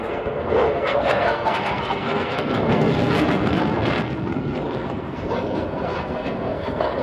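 Jet engine noise from a fast jet in an airshow flying display passing overhead: a loud, steady noise that eases a little after the middle.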